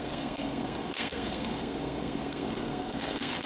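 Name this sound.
plastic bag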